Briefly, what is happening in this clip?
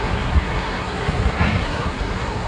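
Ocean surf breaking and washing against a rocky lava shoreline, with wind buffeting the microphone in a steady low rumble.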